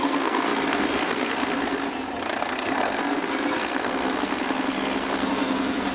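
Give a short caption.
International DT466 inline-six turbodiesel running steadily at high RPM, set to mimic a runaway.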